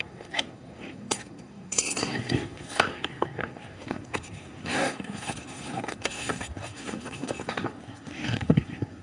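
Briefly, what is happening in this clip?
Beagle sniffing right up against the microphone: a string of short, irregular sniffs and snuffs.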